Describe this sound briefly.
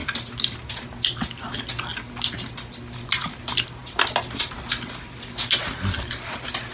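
Close-up chewing of deshelled king crab meat: quiet, irregular mouth clicks and smacks, with a faint steady low hum underneath.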